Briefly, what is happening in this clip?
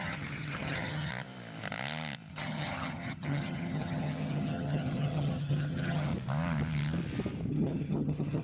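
Sport quad's engine revving up and down as it is ridden hard through sand, its pitch rising and falling with throttle and gear changes.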